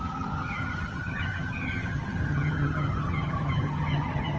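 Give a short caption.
Emergency vehicle siren in wail mode.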